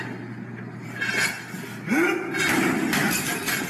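Gym weights crashing and clanging as a man in a rage throws a barbell about: a sharp crash at the very start, then more metal clattering, with a yell in the middle. A steady low hum runs underneath.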